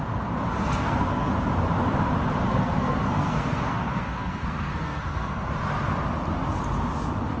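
Distant road traffic: a steady rushing noise that swells a little through the middle and eases off again, with a faint click just after the start.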